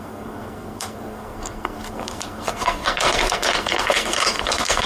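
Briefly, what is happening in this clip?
Metallized anti-static bag crinkling as it is handled and opened.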